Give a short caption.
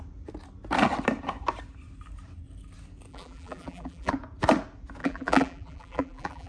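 Cardboard packaging handled by gloved hands: a vacuum accessory is slid and worked out of a white cardboard box, with scraping, rustling and tapping.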